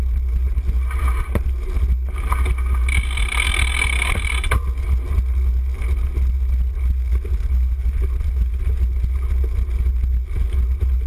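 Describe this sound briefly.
Wind buffeting the microphone of a handlebar-mounted camera on a moving cyclocross bike: a loud, steady low rumble, with rattling from the bike going over rough dirt and grass.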